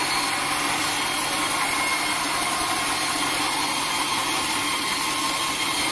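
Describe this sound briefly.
Band sawmill running steadily, its engine and blade giving a continuous even machine noise while sawing a teak log.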